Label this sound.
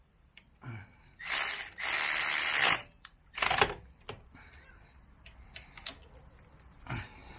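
socket ratchet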